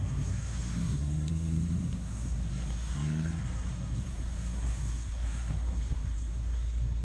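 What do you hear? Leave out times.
Car engines running at low revs: a steady, loud low exhaust rumble, with engine notes that rise and fall in slow swells as cars pull in and move around the forecourt.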